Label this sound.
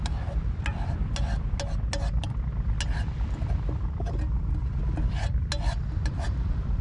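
cooking pot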